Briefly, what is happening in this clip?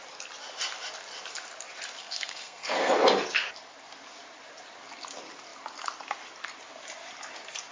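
A dog chewing and smacking on small pieces of food taken from a hand: a steady run of small wet clicks.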